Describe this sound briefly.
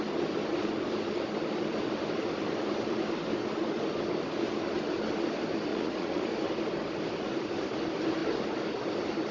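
R188 subway train of the 7 line moving along the platform, giving a steady rumble of wheels and traction motors.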